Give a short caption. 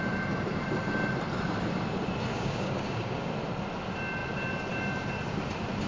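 Double-stack intermodal freight train, container-laden well cars, rolling steadily past at a grade crossing: a loud continuous rumble of wheels on rail.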